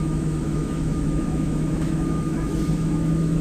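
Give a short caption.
Steady mechanical drone inside a Boeing 747-8 cabin on the ground, with a low hum and a fainter high whine.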